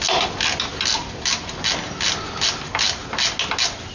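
Hand socket ratchet clicking in a steady rhythm, about two to three clicks a second, as it is worked back and forth to run in a transfer case mounting bolt.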